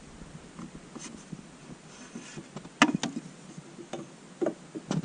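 Scattered light clicks and knocks of plastic as a blower motor is handled in its housing under the dash and worked loose. The sharpest knocks come about two and a half seconds in, with a cluster near the end.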